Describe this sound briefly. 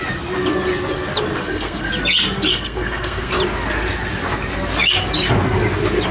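Budgie chirping.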